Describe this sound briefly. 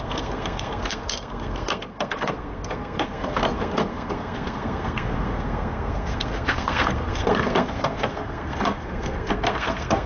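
Scattered plastic clicks and knocks from handling a television's plastic back housing while fitting a small push-reset circuit breaker into it, over a steady background noise.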